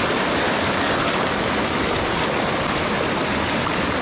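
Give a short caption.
Mountain stream water rushing, a steady even noise that does not let up.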